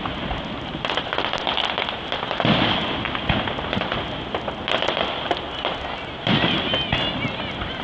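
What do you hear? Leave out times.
Aerial fireworks shells bursting: sharp bangs at uneven intervals, with quick runs of crackling pops in between.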